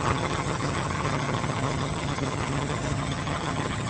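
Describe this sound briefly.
Paccar MX13 inline-six diesel in an emissions-deleted Peterbilt 386, idling steadily close to the open engine bay.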